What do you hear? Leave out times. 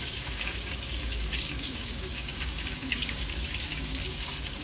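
Tofu-and-egg fritters frying in hot oil in a wok: a steady crackling sizzle of many small pops.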